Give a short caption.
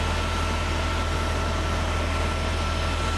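Steady, unchanging drone from a jet airliner standing at the gate: several held whining tones over a strong low hum.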